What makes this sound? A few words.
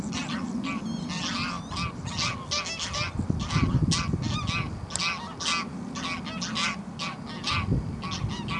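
goose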